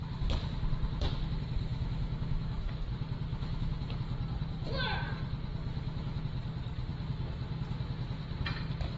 天后宮, Magong City - in front of the temple
In the square, Traffic Sound, In front of the temple